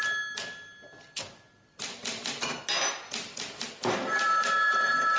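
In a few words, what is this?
telephone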